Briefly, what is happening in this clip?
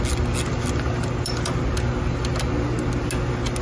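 Ratchet wrench clicking in short, irregular runs with a few sharper metal knocks, as the high-pressure fuel pump's mounting bolts are tightened a little at a time, side to side. A steady low hum lies underneath.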